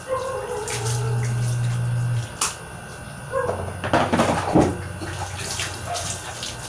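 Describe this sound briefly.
Water sloshing, pouring and splashing in plastic basins as water is tipped and scooped by hand, in irregular bursts.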